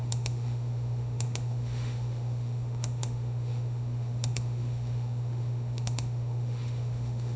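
Computer mouse clicks in quick pairs, about five times, over a steady low hum.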